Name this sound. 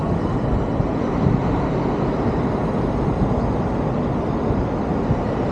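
wind noise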